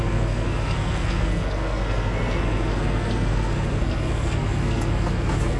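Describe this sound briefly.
Semi-truck's diesel engine running at low speed, heard from inside the cab as the truck maneuvers slowly.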